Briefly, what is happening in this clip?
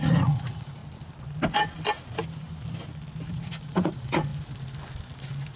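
Knocks and clunks of a cast iron pan being handled and set down.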